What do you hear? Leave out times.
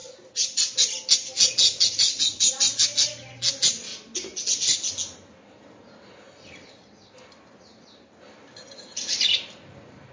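Budgerigars chirping.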